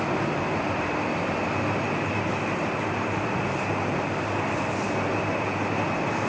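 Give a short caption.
Steady, even noise with a low hum underneath, unchanging throughout; no speech.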